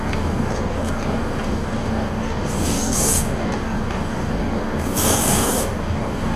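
Close-miked eating sounds: small chewing and utensil clicks, then two short, hissing slurps, about two and a half seconds in and again about five seconds in, over a steady low hum.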